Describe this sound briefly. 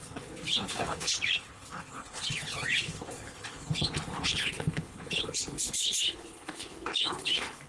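Quaker parrot (monk parakeet) preening, with scattered soft clicks and scratches.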